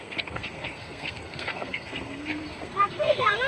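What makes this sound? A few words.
voice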